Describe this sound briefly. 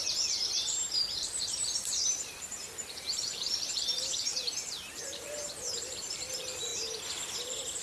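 Songbirds singing and chirping throughout, with many short high calls overlapping. A few sharp clicks stand out.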